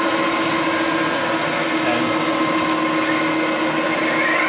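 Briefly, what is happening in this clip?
A boring and milling machine's disc cutter head spins as it mills the gasket face of a warped Ford Model A cast-iron cylinder head flat.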